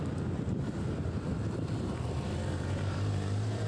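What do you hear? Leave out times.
Road traffic heard while riding a bicycle along a highway: heavy wind rush on the microphone.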